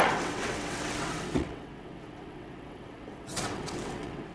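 Metal baking tray loaded with scones slid onto the deck of a professional deck oven: a sharp clatter, a scrape, then a knock about one and a half seconds in. Near the end a shorter scrape as another tray is pulled across the stainless steel bench, over a steady low hum of the bakery equipment.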